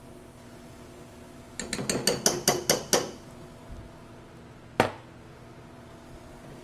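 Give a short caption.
A metal spoon clinking against a glass bowl and skillet as cooked rice is knocked out into the pan.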